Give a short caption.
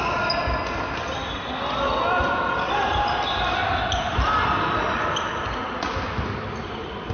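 Doubles badminton in a large, echoing sports hall: rackets striking the shuttlecock in sharp cracks again and again, over a steady bed of indistinct voices from players on the other courts.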